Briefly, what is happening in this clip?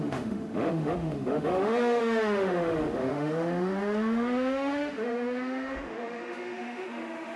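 Kawasaki superbike engine, running with its exhaust dB killer baffle removed, so it is loud.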